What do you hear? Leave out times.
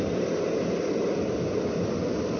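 Jet engines of an Interjet Airbus A320-family airliner taxiing close by, a steady roar with a few held tones.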